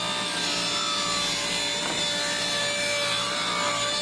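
Table saw ripping a redwood board lengthwise, a faint, steady sawing sound with a light steady tone.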